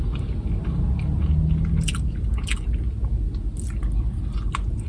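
Close-up chewing and biting of a chicken sandwich, with sharp wet mouth clicks about two, three, four and five seconds in, and a fresh bite about four seconds in.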